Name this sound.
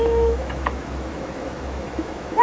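cat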